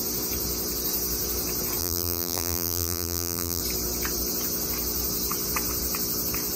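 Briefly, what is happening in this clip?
Cats eating wet food from ceramic bowls: soft chewing and licking with occasional small clicks.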